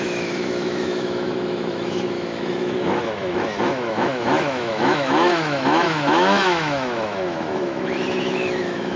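Radio-controlled motorcycle's motor whining as it drives, with a run of quick throttle blips from about three to seven seconds in, its pitch rising and falling about twice a second.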